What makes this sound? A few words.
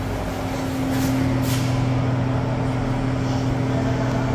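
machine hum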